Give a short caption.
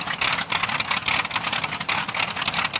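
The two Bristol Hercules 14-cylinder sleeve-valve radial engines of a Bristol Freighter run together with their propellers as the aircraft taxis.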